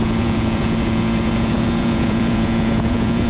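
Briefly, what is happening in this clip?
Paramotor engine and propeller droning steadily in flight.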